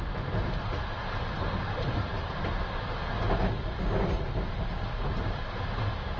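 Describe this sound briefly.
Old Russian compartment sleeping car running at night, heard from inside the compartment: a steady low rumble of the wheels and running gear on the track. A few sharper knocks come through at times.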